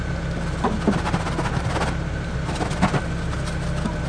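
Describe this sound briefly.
Shop vacuum running: a steady whine over a rushing hiss, sucking up debris from a car's stripped floor pan.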